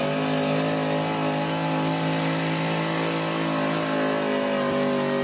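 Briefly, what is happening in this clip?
A pulling vehicle's engine revving hard on the pull.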